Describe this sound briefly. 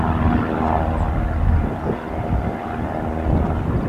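Propeller airplane in flight, its engines a steady hum of several tones that swells and fades slightly.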